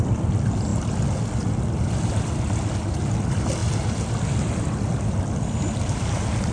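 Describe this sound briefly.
Distant diesel freight train rumbling past across the river.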